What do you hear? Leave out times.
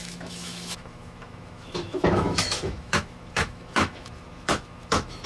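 Hand hammer striking a boot being made by hand.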